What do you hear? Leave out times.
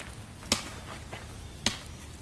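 Footsteps through dry brush.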